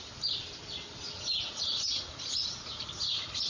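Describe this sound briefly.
Birds chirping over and over, with a steady rushing noise beneath.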